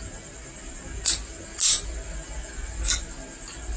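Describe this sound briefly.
Eating sounds from a fried Khmer pastry (nom krouch): about six short, crisp clicks from chewing and pulling pieces apart, spaced irregularly.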